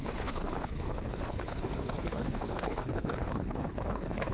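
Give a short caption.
Wind buffeting the microphone over a Honda Transalp 600's V-twin engine running steadily on a dirt track, with many small clicks and knocks from the ride over rough ground.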